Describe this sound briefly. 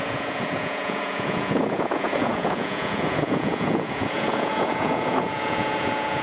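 Diesel engine of a Linde H45D forklift running as its hydraulics turn a fork rotator attachment. The engine's tone shifts up and down in steps, with occasional short knocks.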